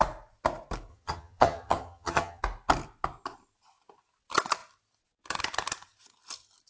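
Fingers tapping on small cardboard toy-car boxes: about a dozen sharp taps at roughly three a second, then scattered softer knocks and scrapes as a box is gripped and lifted.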